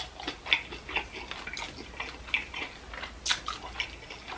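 A person chewing food with wet smacking and clicking mouth sounds, irregular, several a second.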